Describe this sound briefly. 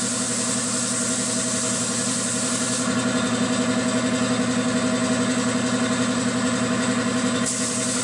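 Air compressor running steadily with a constant hum, under the hiss of compressed air from a gravity-feed spray gun spraying paint. The high hiss drops back and returns a few times as the spraying stops and starts.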